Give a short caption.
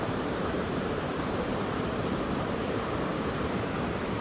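Small mountain stream rushing over rocks and little cascades, a steady rush of water.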